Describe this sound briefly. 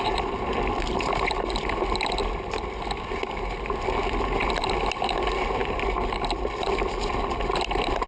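Mountain bike descending a rough dirt forest trail: a steady rushing rumble of tyres on the ground, with frequent sharp rattles and knocks from the bike over roots and stones.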